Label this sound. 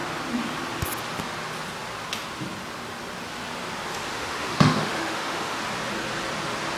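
noise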